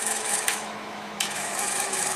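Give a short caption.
Steady mechanical rattling from the rotating stand as it is turned by hand, with a few brief pauses where the turning stops.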